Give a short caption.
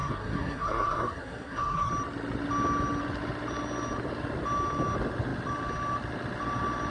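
A Moffett truck-mounted forklift's engine runs steadily as it drives.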